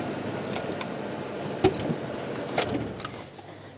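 Game-drive vehicle's engine running steadily, with a couple of sharp clicks; the engine noise falls away near the end.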